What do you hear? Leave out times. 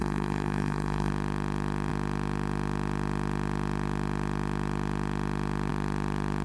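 A steady, unchanging hum with many overtones, strongest in the low range, that holds at one level throughout without a break.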